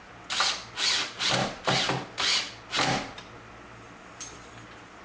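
Cordless drill/driver driving a wood screw into the side of a wooden cabinet in six short bursts of the trigger, then one brief blip later on.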